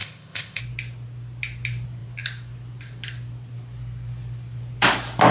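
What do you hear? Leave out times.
Light, irregular clicking and crackling from handling a plastic craft eye and hot glue gun while gluing the eye on.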